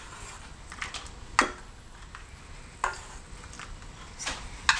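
Wooden spoon scooping cornmeal porridge from a stainless steel saucepan into a bowl: about five short scrapes and knocks of the spoon against pan and bowl, the sharpest a little under two seconds in.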